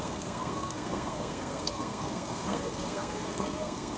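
Meat sizzling steadily on a barbecue grill, a dense crackling hiss, with faint voices underneath.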